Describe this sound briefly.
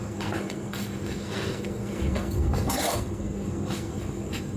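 Metal hardware being handled on store shelves.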